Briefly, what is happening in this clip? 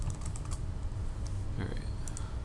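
Typing on a computer keyboard.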